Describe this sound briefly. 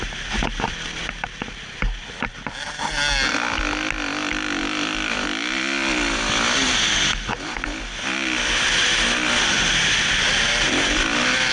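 Kawasaki KX450F's four-stroke single-cylinder engine revving up and down through the gears, heard from the rider's helmet camera.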